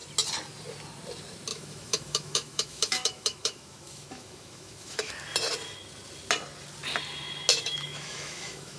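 A perforated steel slotted spoon scraping and clinking against a steel kadhai and plate as fried soya chunks are scooped out and tipped onto the plate, over a light sizzle of hot oil. A quick run of clicks comes about two to three seconds in, then separate knocks, a couple of them ringing briefly.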